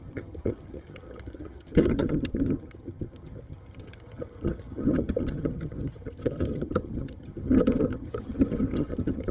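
Underwater noise at the camera while diving: water rushing and rumbling, with crackling surges about 1.5, 4.5 and 7.5 seconds in.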